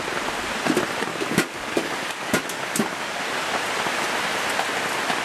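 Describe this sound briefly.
Heavy rain falling: a steady hiss with many sharp individual drops striking a hard surface.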